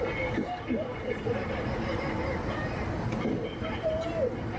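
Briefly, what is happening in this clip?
Indistinct voices, without clear words, over a steady low rumble of vehicle noise, heard from inside a car.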